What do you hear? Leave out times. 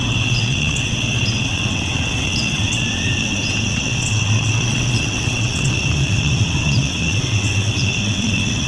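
Evening insect chorus, a steady high-pitched trilling, with scattered short bird calls over it and a low steady hum underneath.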